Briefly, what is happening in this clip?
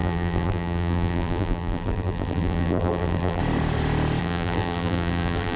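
Storm 6 hp outboard motor running steadily at high throttle, pushing a small inflatable boat on the plane.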